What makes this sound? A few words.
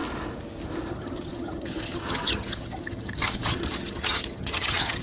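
knife cutting meat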